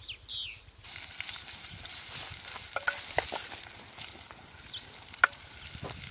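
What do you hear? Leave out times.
Small birds chirping repeatedly over a low steady hum.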